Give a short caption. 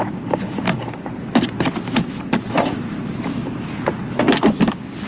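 A portable gas camp stove and its hard plastic carrying case being opened and handled on a car roof.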